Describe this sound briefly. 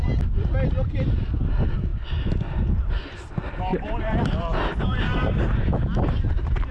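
Wind buffeting a body-worn action camera's microphone as the wearer runs, with footfalls on artificial turf and brief shouts from players.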